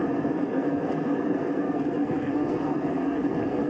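Steady jet engine and airflow noise heard inside an airliner cabin in flight, with a constant low hum through it.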